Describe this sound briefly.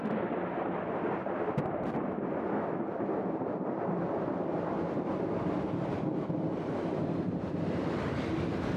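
Long, loud rolling rumble of thunder over steady rain.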